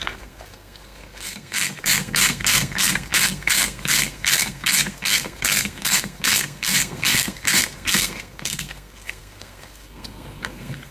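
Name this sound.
ratchet wrench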